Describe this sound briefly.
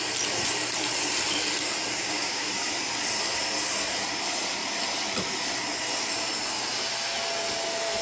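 Vacuum cleaner running steadily, with a thin whine that comes and goes and a few sharp clicks and knocks.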